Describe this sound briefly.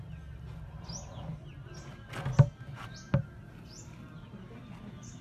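Farmyard ambience: chickens crowing and clucking, with small birds chirping throughout.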